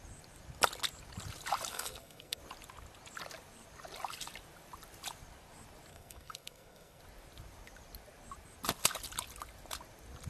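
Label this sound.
water splashing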